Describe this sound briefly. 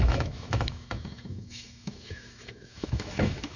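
Irregular soft thuds and light knocks of a person moving about and stepping through a cluttered room.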